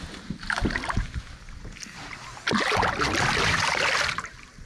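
Water splashing as a large yellowbelly (golden perch) is released over the side of a boat: brief splashes about a second in, then a loud stretch of splashing from near three seconds that dies away after about a second and a half, as the fish kicks off.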